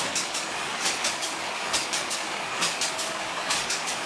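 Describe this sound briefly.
Several vertical form-fill-seal packing machines running together: a steady mechanical clatter of rapid, uneven clicks, with short tones that come and go.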